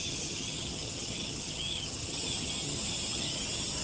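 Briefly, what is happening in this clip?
Summer insect chorus.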